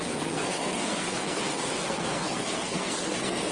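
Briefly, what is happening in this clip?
Heavy rain falling, heard as a faint, even hiss.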